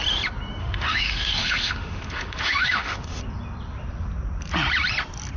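Spinning reel's drag buzzing in short repeated bursts as a hooked catfish pulls line off during the fight.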